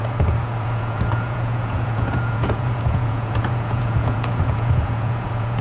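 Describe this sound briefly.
Typing on a computer keyboard: irregular, scattered keystrokes as a short line of text is entered, over a low steady hum.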